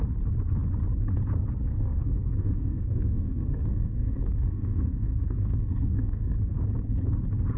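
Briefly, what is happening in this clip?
Steady low rumble of wind and rough riding on a camera carried on a cyclocross bike racing over a bumpy grass course.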